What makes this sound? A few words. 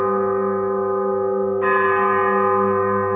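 bell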